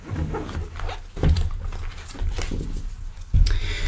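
Oracle cards being handled and spread across a cloth mat: quiet sliding and soft taps of card stock, with a dull thump near the end.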